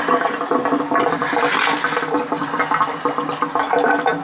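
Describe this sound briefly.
Water running steadily as an old gas water heater drains through a hose from its drain valve, with a few sharp clicks or knocks.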